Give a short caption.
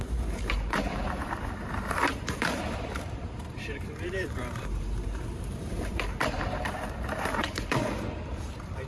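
A skateboard rolls on street asphalt with a low rumble that rises and falls, broken by about a dozen sharp clacks as the tail pops, the trucks hit and grind along a lacquered concrete curb, and the board lands or falls.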